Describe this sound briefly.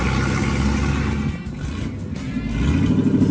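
Big V8 engines of Boss Hoss motorcycles running and revving, the pitch rising and falling.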